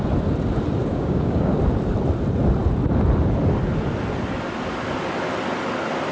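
Loud, steady rush of wind and sea on an open ship's deck: waves breaking and churning along the hull, with wind buffeting the microphone.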